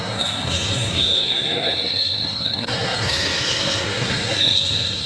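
Basketball being bounced on a gym floor during play, with two drawn-out high squeaks, one from about a second in and a shorter one near the end.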